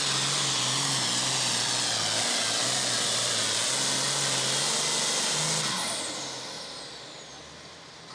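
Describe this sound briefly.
Turbocharged 640-cubic-inch diesel of a John Deere pro farm pulling tractor under full throttle during a pull. The engine note pulses as it builds.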